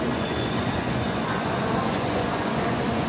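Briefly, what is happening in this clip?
Shinkansen train moving alongside the platform: a loud, steady rumble and hiss with faint whining tones.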